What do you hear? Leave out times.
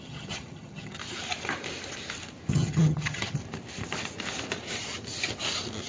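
Paper rustling and rubbing as fingers fold a cut corner flap of pastel paper or card back and press it flat, in small scattered rustles and light clicks.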